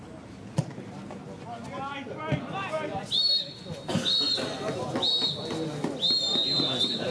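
A football kicked once with a sharp thump about a second in, then a referee's pea whistle blown in four shrill blasts, the last one longest: the full-time whistle. Players' shouts sound around them.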